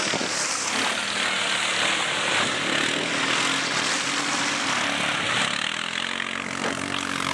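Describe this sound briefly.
Quad ATV engine revving hard under load up a steep dirt hill climb, wheels spinning in the loose soil.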